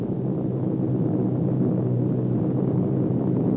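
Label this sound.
aircraft engine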